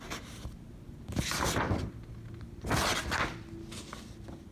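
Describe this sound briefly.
Loose sheets of printed paper rustling and shuffling by hand in several short bursts.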